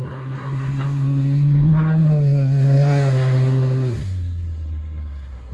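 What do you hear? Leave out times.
Can-Am Maverick X3 side-by-side's turbocharged three-cylinder engine held at high revs as it spins its studded tires on the ice.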